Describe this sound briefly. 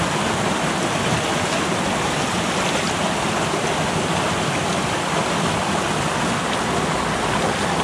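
Shallow mountain stream rushing steadily over rocks and gravel, growing louder and quieter in a few steps.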